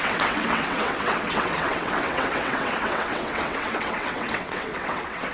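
Audience applauding, a dense patter of many hands clapping that thins slightly near the end.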